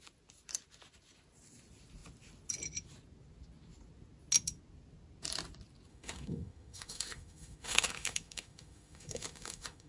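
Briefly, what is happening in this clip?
Small plastic toys and their thin plastic wrappers being handled: a string of short crinkles, rustles and light plastic clicks, quieter handling noise between them.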